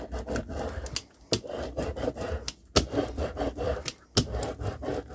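A brayer rolled firmly over freshly glued paper to smooth it flat, in about four passes of a second or so each, with a sharp click between passes.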